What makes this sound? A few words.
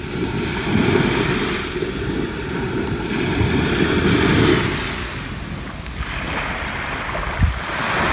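ocean waves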